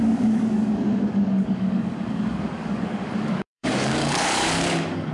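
Lamborghini Aventador's V12 engine running as the car pulls away, a steady exhaust note. After a brief dropout, a second car's engine revs loudly with a strong hiss for about a second. Near the end a faint wavering tone rises and falls like a siren.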